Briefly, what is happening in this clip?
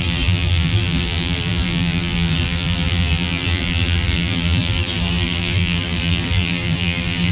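Many birds chirping at once in a dense, steady chorus, over a steady low background rumble.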